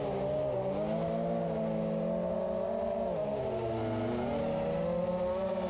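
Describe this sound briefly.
Electric motors and three-blade propellers of a 5-inch FPV quadcopter (EMAX ECO II 2306 1900KV motors on 4S, T-motor T5143S props) whining as it flies, heard from its onboard camera.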